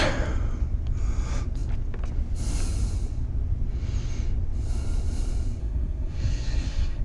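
A person breathing close to the microphone: three soft breaths about a second and a half apart, over a steady low hum.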